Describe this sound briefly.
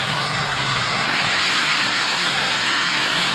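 Modified pulling tractor running at full power.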